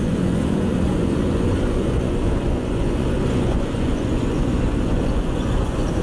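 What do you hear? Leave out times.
Motorcycle on the move: its engine running steadily under wind and road noise on the microphone, the engine note shifting up and down now and then.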